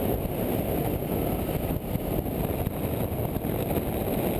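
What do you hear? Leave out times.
Airflow buffeting a paraglider pilot's harness-mounted camera microphone in flight: a loud, steady wind rumble that swells and hisses brighter in gusts several times.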